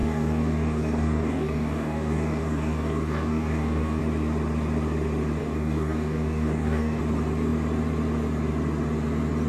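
Boat travel lift's engine running steadily, a low even hum with no change in pitch.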